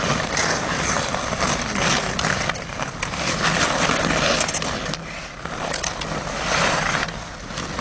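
Ice skate blades scraping and carving across rough pond ice, with hockey sticks and the puck clacking in many sharp clicks throughout.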